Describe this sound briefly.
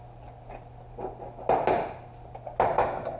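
A steel snap ring being pried out of its groove on an automatic-transmission clutch drum with a screwdriver: scattered metal clicks and scrapes.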